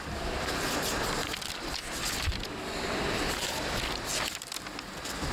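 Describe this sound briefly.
Paper pages of a book being leafed through and handled close to a microphone: irregular rustling and crackling, over a low rumble of road traffic.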